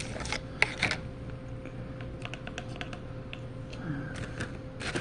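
Light clicks and taps as a paintbrush and a plastic watercolour paint tray are handled, a quick cluster about a second long at the start, then scattered single taps.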